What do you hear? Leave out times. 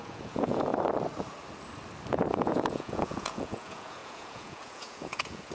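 Riding along on a bicycle among a group of cyclists: wind buffets the microphone in two loud gusts, with scattered clicks and rattles from the moving bike.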